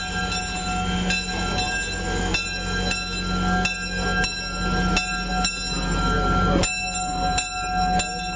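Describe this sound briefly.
Steam locomotive pulling slowly out of a station at close range.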